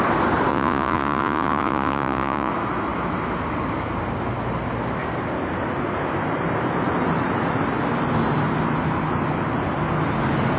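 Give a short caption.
Classic double-decker buses driving past one after another on a road, each bus's diesel engine growing louder as it approaches and fading as it goes by, over general road traffic.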